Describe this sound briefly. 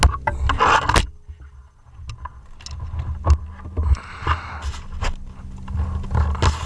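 Handling noise from an air rifle and its clip-on scope camera: scattered clicks, knocks and rubbing as the rifle is swung onto the target.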